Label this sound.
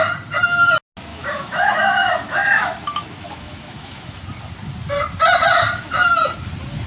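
rooster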